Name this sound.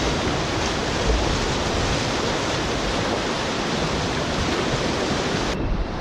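rapids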